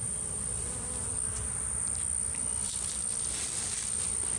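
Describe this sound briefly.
A honeybee swarm humming steadily as the mass of bees crawls over the grass and up into the hive, with a thin, steady high-pitched whine underneath.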